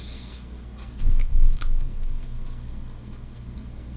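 A low, dull thump about a second in, the loudest thing here, with a small click as it ends. It is followed by a run of faint quick ticks, about five a second.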